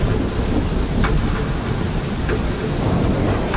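Steady heavy rain with a low rumble of thunder, a few sharp drop crackles standing out, the rumble swelling near the end.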